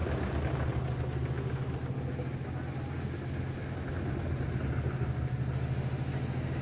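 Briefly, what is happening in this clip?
Big Fendt tractor's engine running at a steady speed, driving a wood chipper, with the chipper running.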